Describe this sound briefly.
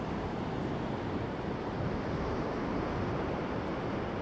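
Sea surf washing onto the beach in a steady rush of noise, with wind buffeting the microphone.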